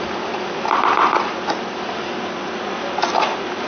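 Light clicks and taps from utensils and an ingredient box being handled while baking powder and baking soda are added to a stainless steel mixing bowl: a quick run of about four clicks about a second in, and a couple of fainter ones near the end.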